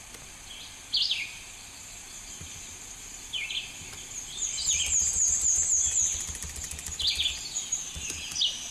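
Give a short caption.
Wild birds calling.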